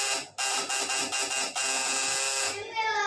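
Homemade high-voltage DC booster running on 24 V, its vibrating platinum contact points giving a loud, harsh electrical buzz. The buzz breaks off briefly under half a second in and stops about two and a half seconds in.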